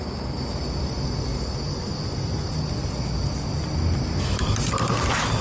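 Steady, high-pitched chorus of night insects. In the last second or so there are clicks and a rustling crunch of movement through dry leaves and undergrowth.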